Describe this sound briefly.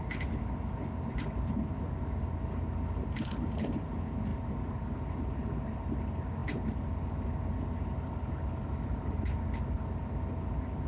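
Cabin noise inside a Hitachi Class 802 bi-mode train coach running at speed: a steady low rumble with a few steady whining tones. Frequent sharp clicking rattles come from the brand-new coach, a sign of poor build quality.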